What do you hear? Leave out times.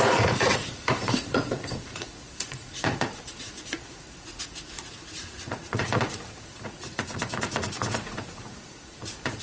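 Cloth rag rubbing over the aluminium engine crankcase, wiping excess sealer off the case seam, with a few scattered sharp clicks and knocks of metal.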